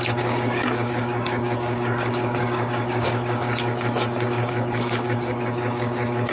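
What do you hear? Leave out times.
Eating sounds from a person chewing french fries and handling food, with scattered soft clicks and taps over a steady background hum.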